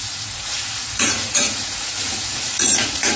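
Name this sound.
stir-frying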